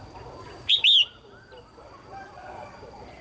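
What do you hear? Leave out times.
Female red-whiskered bulbul calling.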